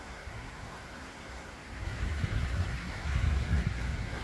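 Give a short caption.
Steady rushing of a small river tumbling in cascades.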